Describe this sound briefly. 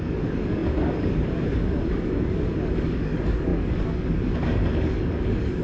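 New York City subway 5 train running express at speed, heard from inside the car: a steady low rumble of wheels on rail.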